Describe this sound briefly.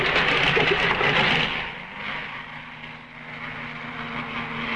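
1950s Grand Prix racing car engines running hard with a strong hiss.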